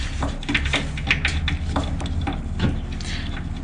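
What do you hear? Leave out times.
Light, irregular metal clicks and taps of a nut and washer being fitted by hand onto a bolt through a motorcycle frame bracket, over a low steady hum.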